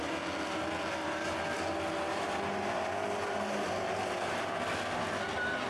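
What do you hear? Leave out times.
Several dirt-track street stock race cars running together, their engine notes overlapping and rising and falling as the cars go through the turns and past.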